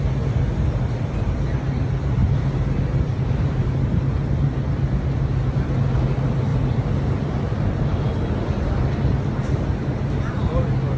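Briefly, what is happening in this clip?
Urban street ambience: a steady low mechanical hum over a constant wash of distant traffic noise.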